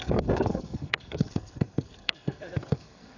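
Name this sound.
knocking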